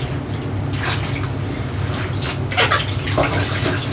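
Wet clothes being pushed and squeezed down into a plastic bucket of water, with irregular sloshing, splashing and dripping; the loudest splashes come about two and a half seconds in and near the end. A steady low hum runs underneath.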